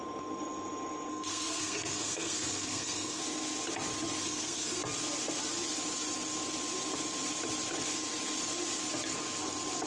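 Diced raw bacon sizzling in a nonstick frying pan, the sizzle growing louder about a second in as the fat heats. A wooden spatula stirs it, knocking against the pan about ten times.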